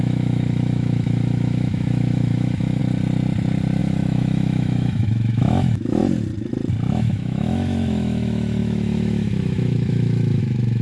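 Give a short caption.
Welsh Pit Bike 170 Detroit's 170cc four-stroke engine running and warming up from a cold start, with quick throttle blips.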